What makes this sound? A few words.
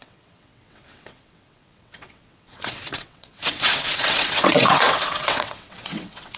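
paper rustling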